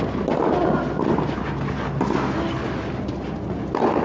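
Tennis rackets striking the ball in a doubles rally on clay: four sharp pops about a second apart, the last near the end the loudest.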